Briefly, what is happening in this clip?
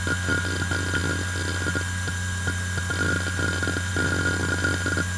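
IBM Travelstar 25GS five-platter 2.5-inch IDE hard drive spinning with a steady hum and high whine, its heads seeking in irregular bursts of clicks as the system writes out and shuts down.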